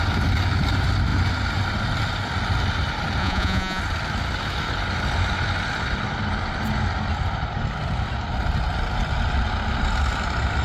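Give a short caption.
Diesel engine of heavy earth-moving machinery running steadily, an even low rumble with no sharp knocks standing out.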